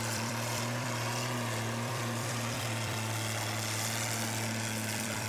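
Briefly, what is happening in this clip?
Oliver Super 77 farm tractor's six-cylinder engine running flat out under load while pulling a weight-transfer sled, its pitch sagging slowly as the sled bogs it down.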